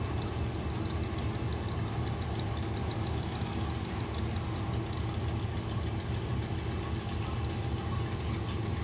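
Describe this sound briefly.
KiwiRail DX-class diesel-electric locomotives idling steadily: a continuous low engine rumble with a faint high whine above it.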